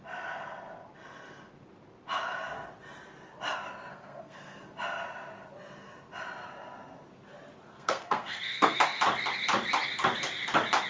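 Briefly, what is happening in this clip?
Jump rope skipping double-unders.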